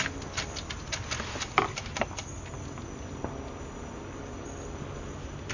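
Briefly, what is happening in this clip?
Steady high-pitched trill of an insect chorus.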